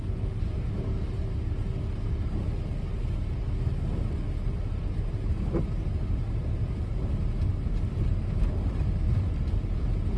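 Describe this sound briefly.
Steady road noise inside a car driving on a wet expressway in heavy rain: a low rumble of tyres and engine under a wet hiss.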